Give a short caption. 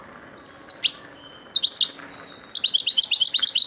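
Six-month-old European goldfinch singing: fast, high twittering and trilling phrases in several bursts with short pauses.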